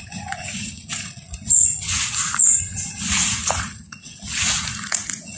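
Footsteps swishing through grass at a slow walking pace, with two short, sharp high chirps about one and a half and two and a half seconds in that are the loudest sounds.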